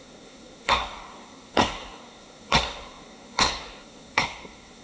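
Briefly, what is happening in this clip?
Battoning.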